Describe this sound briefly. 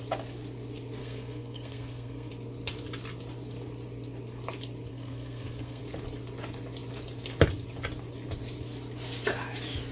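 Thick, cooked hot-process soap being stirred and folded with a silicone spatula in a stainless steel pot as liquid is mixed in: wet squelching and scraping.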